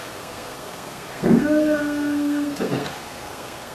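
A person humming one note, sliding up into it about one and a half seconds in and holding it steady for just over a second, followed by a brief low vocal sound.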